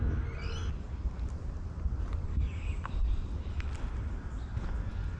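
Footsteps on a dirt and leaf-litter bush track, over a low rumble, with a few sharp knocks a few seconds in. Short high bird calls come near the start and again about two seconds in.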